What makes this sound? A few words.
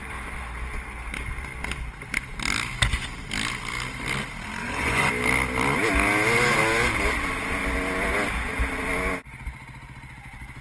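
motorcycle engine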